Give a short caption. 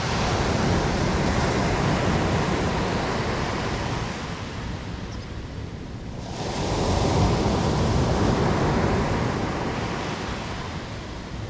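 Sea surf breaking on a beach of coarse dark sand and pebbles.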